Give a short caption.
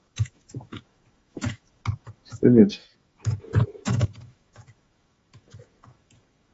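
Computer keyboard typing: faint, irregular key clicks as an email address is typed.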